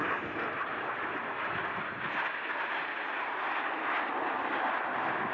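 Jet noise from a formation of Aermacchi MB-339 trainers, each powered by a single Rolls-Royce Viper turbojet, flying past: a loud, steady rushing sound with no distinct pitch.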